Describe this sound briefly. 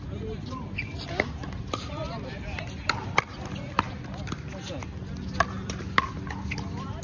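Pickleball paddles striking a hard plastic ball: a series of sharp pocks at irregular intervals, some of them from rallies on other courts.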